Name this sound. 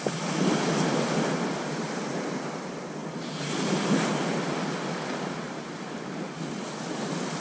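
ocean waves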